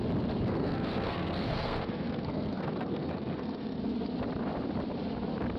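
Loud, steady wind from a hovering helicopter's rotor downwash buffeting the microphone, with the helicopter's running noise underneath, while a rider hangs on its rescue hoist's jungle penetrator.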